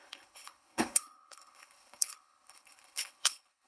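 Sharp metallic clicks from a hand-operated PEX fitting tool being handled as a pipe is set into its jaws: three distinct clicks about a second apart, the last the loudest, with quieter handling ticks between them.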